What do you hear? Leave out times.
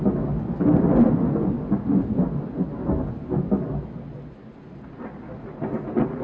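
Thunder from a lightning storm.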